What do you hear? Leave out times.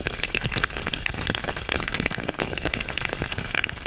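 Rain falling on open water, a dense crackle of drops hitting the surface.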